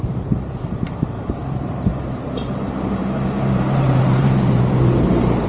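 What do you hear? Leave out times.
A vehicle engine running.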